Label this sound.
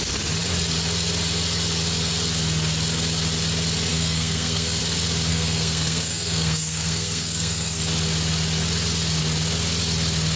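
lawn mower engine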